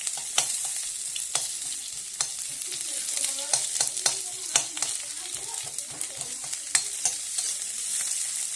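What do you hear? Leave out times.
Onions and meat pieces frying in hot oil in a steel kadai, sizzling steadily, with the steel ladle scraping and clinking against the pan as it stirs.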